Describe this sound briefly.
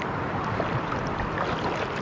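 Shallow sea water lapping and washing around a wading angler in a steady hiss, with a few faint ticks.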